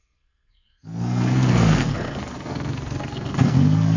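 Isuzu Trooper's engine revving up and down repeatedly as the 4x4 struggles while bogged down in deep mud, with a noisy churn of tyres and mud under it. It cuts in about a second in.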